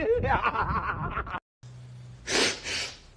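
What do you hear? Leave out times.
A man laughing hard in quick, repeated bursts, cut off abruptly. After a brief silence, a woman takes two loud, breathy breaths over faint room tone.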